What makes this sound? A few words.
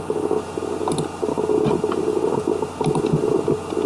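computer mouse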